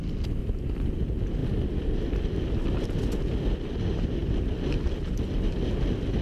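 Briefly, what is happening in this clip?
Wind buffeting the handlebar-mounted camera's microphone as a mountain bike descends a dirt trail at speed: a loud, steady rumble, with a few faint clicks and rattles from the bike over the trail.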